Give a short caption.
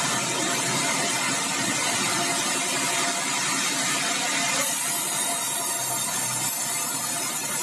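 Sawmill engine running steadily while the saw cuts a bengkirai hardwood log.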